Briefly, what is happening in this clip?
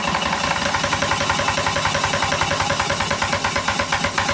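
Twin-cylinder Stuart 5A model steam engine running on compressed air, with rapid rhythmic exhaust chuffs and a steady mechanical knock that the owner puts down to the big end.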